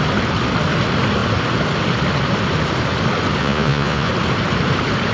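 Steady rush of river water running through a rapid.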